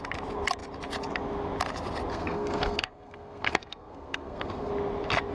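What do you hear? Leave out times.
Wind rushing over the microphone of a camera mounted on a moving bicycle, swelling and falling, with rattles and sharp knocks as the bike rolls over rough, patched asphalt.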